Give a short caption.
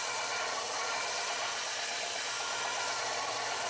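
Electric sanders working wood. A bench belt sander grinds a pine block with a steady rasping run.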